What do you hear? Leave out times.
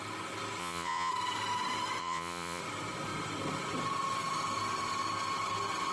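Metal lathe running with a steady hum while it turns a metal dumbbell rod against a wheeled tool.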